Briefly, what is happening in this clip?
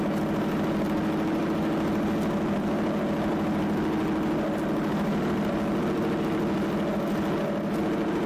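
John Deere 770 compact tractor's three-cylinder diesel engine running at a steady speed as the tractor drives along, heard close up from its hood.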